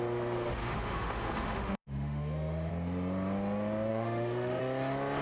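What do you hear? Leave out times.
Ferrari 308 GTSi's V8 through a Stage 2 Tubi exhaust, heard from the cabin on the move. The engine pulls up through the gears with a rising note, breaks off at each gear change.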